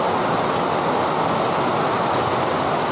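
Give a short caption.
Heavy monsoon rain pouring steadily onto trees and foliage, a dense, even hiss with no let-up.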